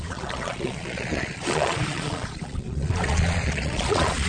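Small waves lapping at the water's edge over sand and shell fragments, the wash swelling about two seconds in and again near the end, with a low rumble of wind on the microphone.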